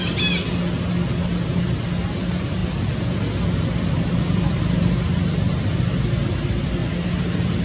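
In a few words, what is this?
animal call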